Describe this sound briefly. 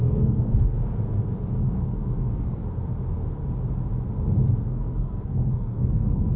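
Škoda Karoq 2.0 TDI four-cylinder diesel accelerating hard, heard from inside the cabin.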